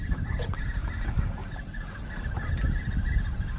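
Low rumbling wind and water noise around a small aluminium boat, with a faint steady high whine through the first half and one sharp thump near the end.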